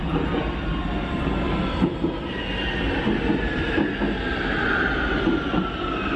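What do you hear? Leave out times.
Warsaw Metro train arriving at an underground station.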